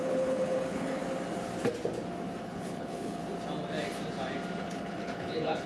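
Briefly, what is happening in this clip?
Bombardier T1 subway car running through the tunnel: a steady rush of wheel and running noise.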